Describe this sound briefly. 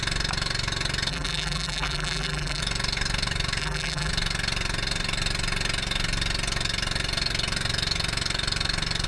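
Outrigger fishing boat's engine running steadily with an even drone.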